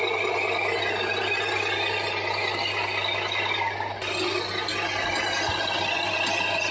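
Huina 1582 metal remote-control dump truck driving, its electric motor and gearbox whirring with some rattling from the metal body.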